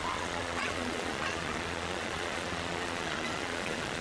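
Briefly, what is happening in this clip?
Flowing water rushing steadily, as at a fast stream or river.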